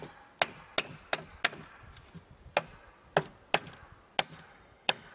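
A hammer striking a wooden board laid across sawhorses: about eleven sharp blows in short, uneven runs, with a pause near the middle.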